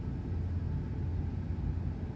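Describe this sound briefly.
Steady low rumble inside an airliner cabin: the jet engines and cabin air running while the plane sits on the ground before takeoff.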